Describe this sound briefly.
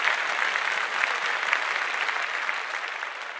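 Audience applauding.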